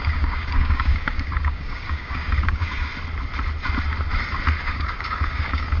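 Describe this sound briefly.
Bicycle riding along a snowy forest trail, picked up by a camera on the bike or rider: a steady low rumble of wind and vibration, a scratchy hiss from the tyres and many small clicks and rattles.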